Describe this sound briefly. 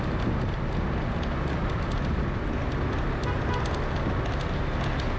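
Steady road noise from a vehicle driving through city traffic, with a low engine hum underneath.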